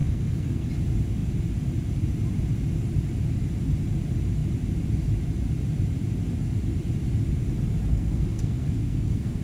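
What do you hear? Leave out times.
Steady low cabin rumble inside a Boeing 777-300ER airliner on descent: engine and airflow noise heard through the fuselage, unchanging in level.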